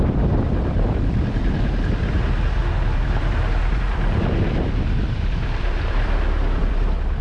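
Wind noise buffeting an outside-mounted action camera's microphone over the low, steady sound of a 4x4 engine driving slowly along a wet dirt trail.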